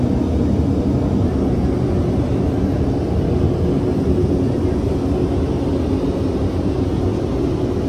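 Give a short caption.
Steady low drone inside the cabin of a Boeing 787-8 Dreamliner in flight, with no breaks or sudden sounds.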